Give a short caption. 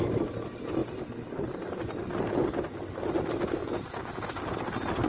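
Road and wind noise inside a moving car's cabin, with wind buffeting the microphone.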